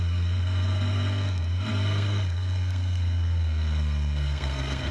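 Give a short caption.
A 2006 Yamaha YZ250F's 250 cc four-stroke single-cylinder engine running under way, its note climbing and falling again and again with the throttle.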